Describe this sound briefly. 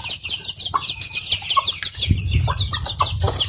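Chickens clucking softly while pecking at chopped fruit laid on cardboard, with many short, sharp taps.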